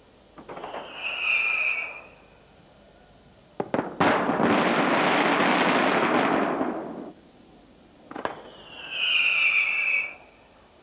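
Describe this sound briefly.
Aerial firework shells (traditional Maltese murtali) going off.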